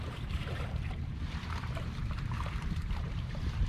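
Wind rumbling on the microphone over the wash of seawater, with small splashes and ticks.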